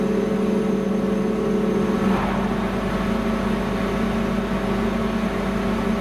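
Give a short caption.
Steady hum of a car ferry's on-board machinery, several steady tones over a low drone.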